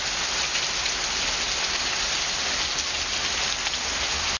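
Heavy rain pouring down in a loud, steady hiss, cutting off suddenly near the end.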